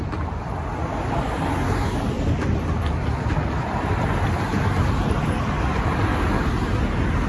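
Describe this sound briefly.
Road traffic: cars driving past one after another, each one swelling and fading as it goes by.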